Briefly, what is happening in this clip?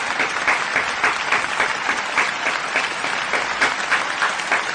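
Applause: many hand claps in a steady, dense run.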